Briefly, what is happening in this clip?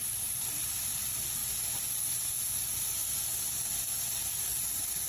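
Pork ribs sizzling steadily on a hot electric indoor grill plate.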